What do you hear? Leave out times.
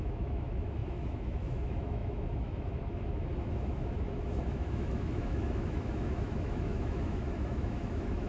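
Steady road and tyre rumble inside a Tesla Model X's cabin at highway speed, with the climate fan blowing.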